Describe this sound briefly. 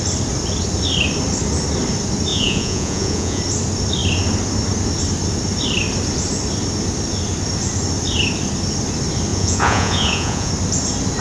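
A steady high-pitched insect drone.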